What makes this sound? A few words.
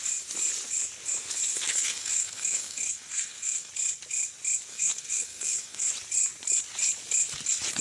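insect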